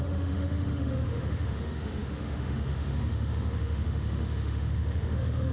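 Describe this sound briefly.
City bus engine and drivetrain heard from inside the passenger cabin.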